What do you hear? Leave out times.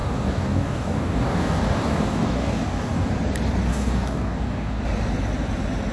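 Steady low rumble of a motorhome driving past, engine running.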